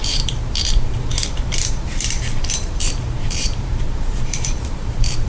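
Lew's Mach Crush 300 spinning reel's spool turned by hand against the drag, the drag clicker giving short bursts of clicking two or three times a second; this is a drag check after a service.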